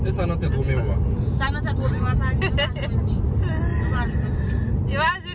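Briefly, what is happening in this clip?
Steady low road and engine rumble inside a car's cabin at highway speed, with voices talking over it.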